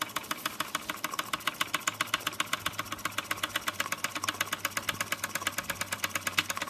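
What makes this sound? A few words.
steam engine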